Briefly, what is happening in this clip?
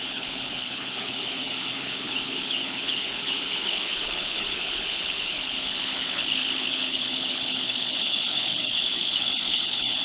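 A gray squirrel gnawing a pine cone: faint scratchy chewing and rasping now and then, under a steady high-pitched drone and a low hum.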